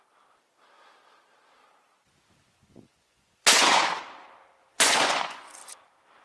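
Two shotgun shots just over a second apart, each echoing as it fades.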